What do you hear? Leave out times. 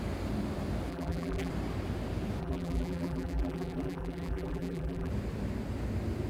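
Steady low rumbling noise, even in level throughout, with nothing standing out from it.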